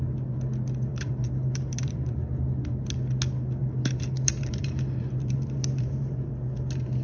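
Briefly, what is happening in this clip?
LEGO Technic plastic parts clicking and snapping as they are handled and fitted together: scattered sharp clicks at irregular intervals.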